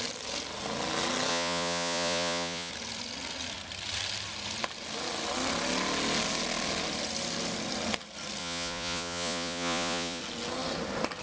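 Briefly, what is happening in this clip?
Demolition derby cars' engines revving hard again and again, the pitch climbing and dropping with each push, over a thick din of several engines running at once.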